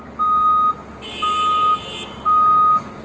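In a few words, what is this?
reversing alarm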